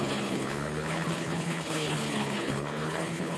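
Honda Vario 125 scooter's single-cylinder engine running through an aftermarket SKR racing exhaust, revved up and down several times so the exhaust note rises and falls.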